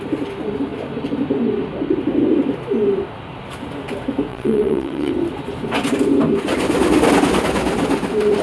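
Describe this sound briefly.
Domestic pigeons cooing over one another throughout, with splashing and wing flaps from birds bathing in a shallow basin of water.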